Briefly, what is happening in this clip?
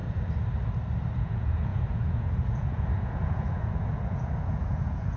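Boeing C-32 (757-200) jet's twin turbofan engines at takeoff power as the aircraft climbs away.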